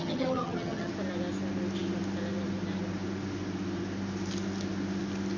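A steady, low mechanical hum runs throughout, with faint voices in the background. A short paper rustle comes near the end.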